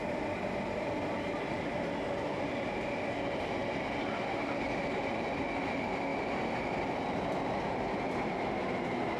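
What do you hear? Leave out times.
Singapore MRT train running through a tunnel, heard from inside the carriage: a steady rumble of wheels and motors, its pitch dropping as the train slows into a station.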